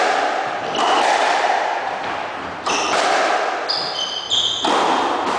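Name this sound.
squash rally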